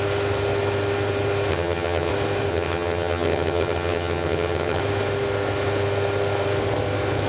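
Motorboat engine running steadily at high throttle, a constant hum under a steady rush of wind and water noise.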